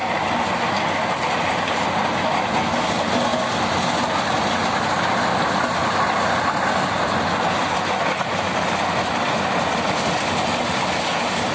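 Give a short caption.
Maize thresher shelling corn, driven by a Swaraj 744 FE tractor's three-cylinder diesel engine: a loud, steady mechanical din of the engine and threshing drum running together, with shelled kernels pouring from the spout.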